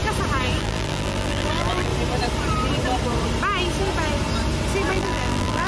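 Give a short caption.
Outrigger bangka boat's engine running steadily under way, a constant low drone, with a person's voice heard over it.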